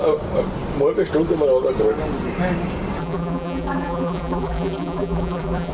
train delayed at the train station of goetzendorf, local passengers talking